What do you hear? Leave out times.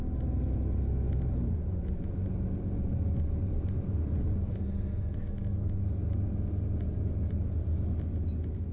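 Cummins ISB 6.7 diesel engine and ZF Ecolife six-speed automatic of an Alexander Dennis Enviro400 double-decker bus running under way.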